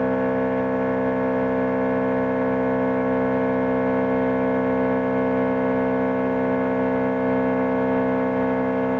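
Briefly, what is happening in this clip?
Denford VMC1300 CNC milling machine cutting aluminium: the spindle runs and the stepper-driven axes feed an end mill along the block.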